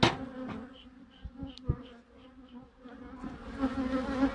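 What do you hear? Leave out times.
Honeybees buzzing steadily over an opened hive, a continuous hum.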